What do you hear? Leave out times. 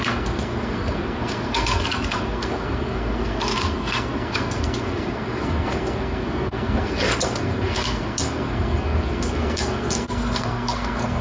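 A dog crunching and chewing raw celery sticks: irregular crisp snaps and clicks, over a steady low hum.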